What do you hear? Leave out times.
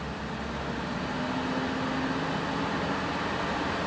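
A 6.7L Cummins turbo-diesel, heard from inside the cab, is throttled up from about 1,000 to about 2,000 rpm and held there.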